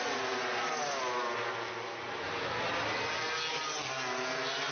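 MotoGP racing motorcycles going by at speed on the main straight. Several engine notes overlap, each rising and falling in pitch as a bike passes.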